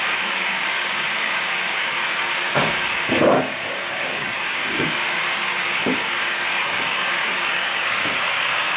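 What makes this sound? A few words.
phone speaker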